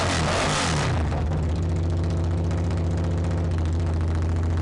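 Suzuki V-Strom 1000's V-twin engine coming down from a throttle blip and settling into a steady idle about one and a half seconds in.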